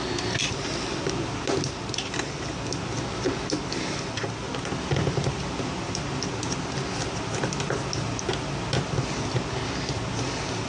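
Scattered light clicks and taps of hands handling a Samsung Galaxy Note's plastic phone body, over a faint steady room hum.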